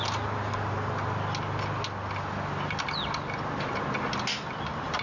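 Light clicks of a nylock nut being threaded by hand onto a horn-bracket screw, over a steady low hum. A few short high chirps that fall in pitch sound now and then.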